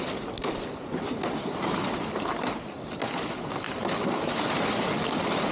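Footsteps crunching and rustling through forest undergrowth, with sharp snaps or knocks about once a second over a steady hiss.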